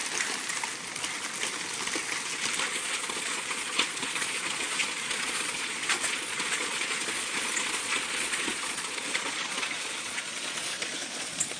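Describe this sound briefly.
Hail and heavy rain falling on a wooden deck and yard.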